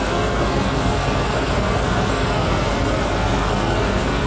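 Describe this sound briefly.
Steady, noisy outdoor mechanical din: an even rushing noise with a low hum and a few faint steady tones running through it, unchanging throughout.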